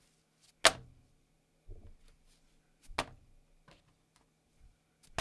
Sound effects > Human sounds and actions
A hat or a piece of fabric tossed on an empty table top.